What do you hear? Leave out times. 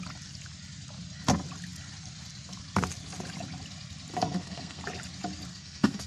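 Water splashing and sloshing as hands wash green mangoes in a steel bowl of water, with scattered knocks.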